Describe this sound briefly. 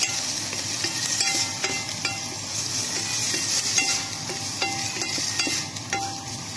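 Diced pork sizzling as it fries in a nonstick pan, stirred and scraped with a wooden spatula.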